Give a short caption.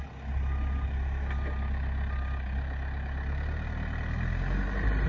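Heavy vehicle engine running and working up and down.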